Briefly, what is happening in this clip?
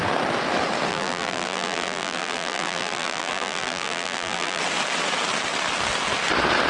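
Heavy rain on a tent's flysheet, heard from inside the tent as a dense, steady patter and hiss.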